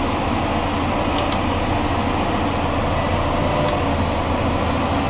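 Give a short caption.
Fendt 828 Vario tractor's six-cylinder diesel running steadily under load, heard from inside the cab while it drives a compost spreader.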